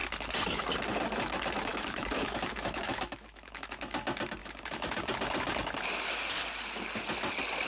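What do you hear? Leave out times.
A Citroën 2CV's small engine running at steady revs.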